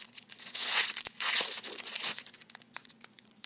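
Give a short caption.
Thin clear plastic packaging around a foam squishy toy crinkling as it is handled, in dense crackly bursts.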